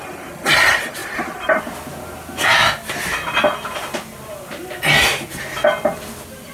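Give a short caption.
A man breathing hard under a barbell.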